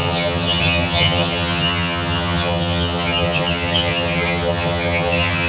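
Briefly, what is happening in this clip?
Many small birds chirping over a steady low rumble of city traffic, with a thin steady high tone underneath.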